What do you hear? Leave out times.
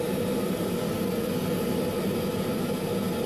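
Pink noise test signal played loud and steady through Promax PL210AR loudspeakers to measure their frequency response, its energy heaviest around 200 and 500 Hz.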